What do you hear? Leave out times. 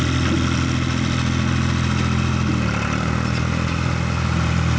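Long 510 farm tractor's diesel engine running steadily as the tractor is driven slowly around on gravel, the engine note rising and falling only slightly.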